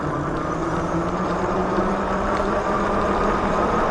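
Rad Rover e-bike's rear hub motor whining under power as the bike gathers speed, the whine rising slowly in pitch, over a low rumble of tyres and wind.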